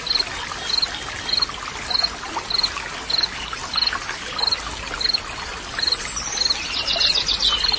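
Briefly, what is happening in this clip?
Tropical forest ambience.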